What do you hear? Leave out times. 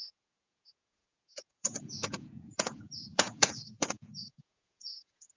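Typing on a computer keyboard.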